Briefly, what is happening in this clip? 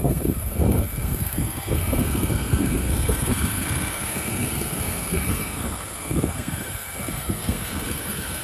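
Roban Super Scale 800 Bell 412 radio-controlled model helicopter flying, its rotors and drive giving a steady high whine.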